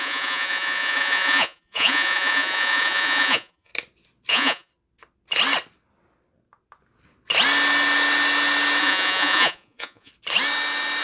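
Half-inch-drive brushless cordless impact wrench run with no load. It makes four trigger pulls of one to two seconds each and three short blips. Each time the motor spins up quickly to a steady whine and then cuts off, with no hammering.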